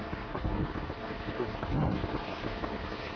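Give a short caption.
Fast river water rushing past the hull of a non-powered cable ferry, a steady wash of water noise with wind on the microphone.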